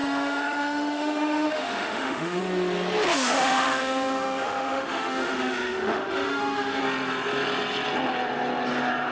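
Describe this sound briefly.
Ferrari 512 BB LM race cars' flat-12 engines at racing speed, passing by. The pitch climbs through the gears and falls away on the downshifts.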